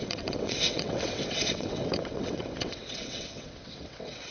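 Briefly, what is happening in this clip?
Mountain bike rolling down a dry, leaf-covered dirt trail.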